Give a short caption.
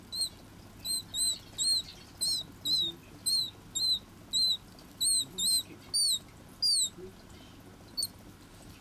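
A red canary chick begging to be fed.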